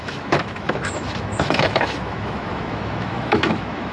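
A few sharp clicks and knocks of tools and engine-bay parts being handled, four or so spread over the few seconds, with one small cluster about two seconds in.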